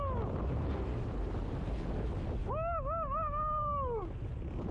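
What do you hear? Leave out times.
17 hp jet kayak's engine running under way, with a steady rush of water and wind buffeting the microphone.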